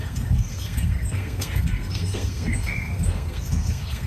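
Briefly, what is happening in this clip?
Small birds chirping in short, scattered calls over a steady low rumble.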